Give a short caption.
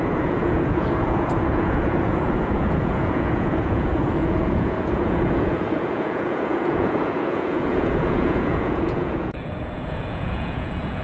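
Jet engines of a taxiing Boeing 747 freighter running at idle, a steady rumble with a hum.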